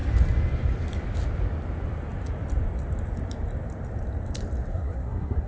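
Snowstorm ambience: a low, fluctuating rumble with scattered faint, light clicks.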